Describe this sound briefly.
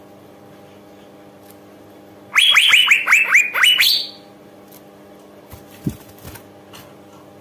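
Female Asian fairy-bluebird calling.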